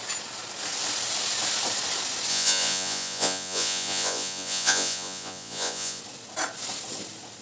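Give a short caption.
Gongura (sorrel) leaves sizzling as they fry in a metal kadai, stirred and scraped with a steel spoon.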